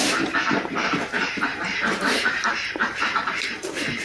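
Close-miked eating sounds: wet chewing and mouth noises with irregular small clicks as fingers work rice and fish on the leaf.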